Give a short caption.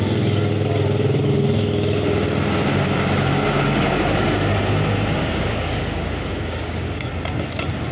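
A motor-vehicle engine running steadily.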